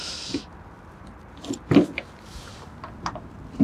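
Body access panel over the air intake of a compact multi-purpose tractor being unlatched and pulled open by hand: a few light clicks and knocks, the loudest about two seconds in.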